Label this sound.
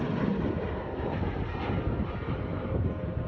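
jet engine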